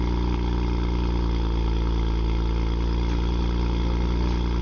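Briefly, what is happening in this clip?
BMW 135i's turbocharged straight-six cold-starting after a week parked, heard at the exhaust tips through catless downpipes. The starter cranks briefly.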